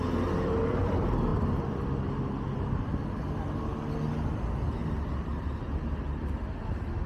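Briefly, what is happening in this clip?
Road traffic on a town street: cars go by steadily.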